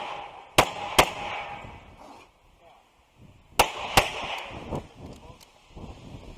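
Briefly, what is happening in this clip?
Semi-automatic pistol fired in quick pairs and short strings of shots.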